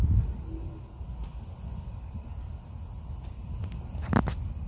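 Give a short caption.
Crickets trilling steadily in the dark, a continuous high-pitched tone, over a low uneven rumble.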